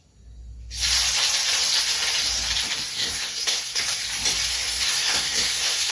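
Chopped onion and green chillies hitting hot oil in a kadhai, sizzling. The sizzle starts suddenly about a second in and keeps going, with light scrapes of a ladle stirring them.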